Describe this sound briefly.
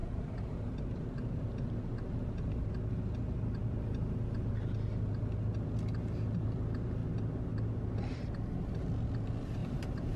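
Car interior: the low, steady hum of the engine and tyres as the car rolls slowly, with a faint, regular ticking like a turn-signal indicator.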